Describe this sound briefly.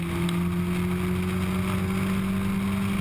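Suzuki Hayabusa's inline-four engine heard from the rider's seat.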